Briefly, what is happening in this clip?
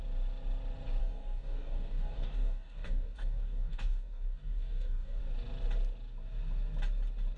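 Engine of farm machinery loading a feed mixer wagon, running steadily with a deep rumble, its pitch shifting a few times. Scattered knocks and clatters come throughout.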